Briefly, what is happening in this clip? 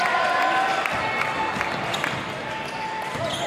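Live basketball game sound in a gym: crowd voices and shouts over the ball bouncing on the hardwood court, with a few short squeaks from shoes.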